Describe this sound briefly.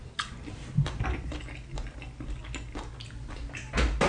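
Close-miked chewing and lip smacking from a man eating chicken wings, with scattered small wet clicks.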